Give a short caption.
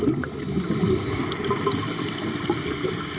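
Muffled underwater bubbling and rumbling of scuba divers' exhaled air, picked up through a camera's waterproof housing.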